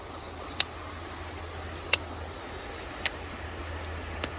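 Quartzite being flintknapped: four sharp, ringing clicks of strikes on the stone, about a second apart, over a steady background hiss.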